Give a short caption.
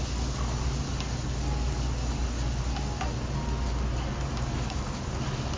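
Chopped red onion sizzling as it fries in oil in a stone-coated pot, stirred with a wooden spoon that scrapes and taps against the pan, over a steady low hum.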